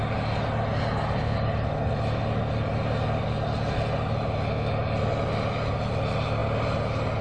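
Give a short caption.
John Deere 8R tractor's six-cylinder diesel engine running steadily under load while pulling a field cultivator through the ground.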